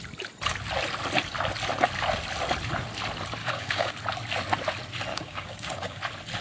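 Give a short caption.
Footsteps wading and splashing through shallow river water, a steady run of irregular small splashes and sloshes.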